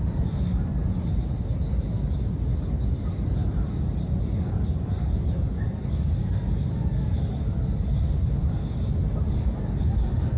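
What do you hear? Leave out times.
Evening chorus of crickets and other insects: a steady, continuous high-pitched trilling in several overlapping layers, over a low rumble.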